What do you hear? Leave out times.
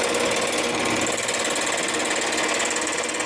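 Excalibur scroll saw running, its thin blade stroking up and down rapidly as it cuts through a board held down on the table: a steady, fast mechanical rattle with a constant hum underneath.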